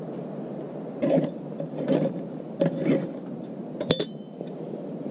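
Stainless-steel stovetop moka pot being put together: a few rough metal scrapes as the parts are fitted, then a sharp clink with a short ring about four seconds in, over a steady low hum.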